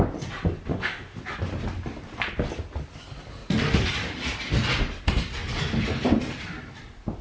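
A Shiba Inu moving about excitedly, with irregular footsteps and knocks on the floor and short dog vocal sounds among them.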